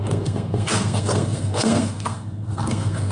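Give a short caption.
Corrugated cardboard box lid being pried open and lifted by hand: rustling and scraping of cardboard with a few sharp clicks and scrapes as the flaps come free.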